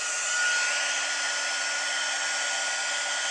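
Embossing heat tool switched on, its fan motor spinning up in the first moment and then running steadily: an even blowing hiss with a thin, steady high whine.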